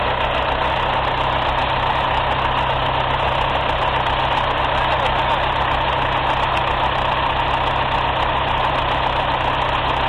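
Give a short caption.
Diesel tractor engine running steadily at idle, with no revving.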